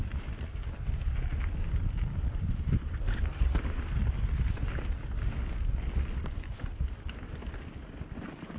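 Wind buffeting an action camera's microphone as a mountain bike descends a muddy dirt forest trail, with tyre rumble and scattered clicks and rattles from the bike over roots and stones. It gets quieter near the end as the bike slows.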